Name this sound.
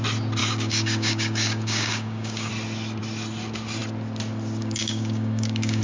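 plastic scraping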